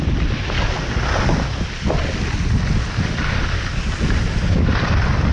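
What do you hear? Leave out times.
Wind buffeting the microphone of a camera worn by a skier heading downhill, a rough, steady rumble, over the hiss of skis sliding on packed, groomed snow, with a few brief swishes as the skis turn.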